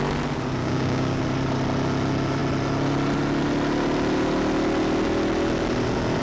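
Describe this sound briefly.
Motorcycle with a Honda CB500X's parallel-twin engine and an aftermarket Staintune exhaust.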